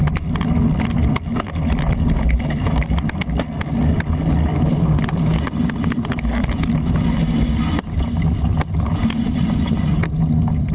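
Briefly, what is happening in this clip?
Mountain bike riding a dirt trail, heard through the rider's action camera: steady wind buffeting and rumble from the tyres on the ground, with frequent small rattles and knocks as the bike rolls over bumps.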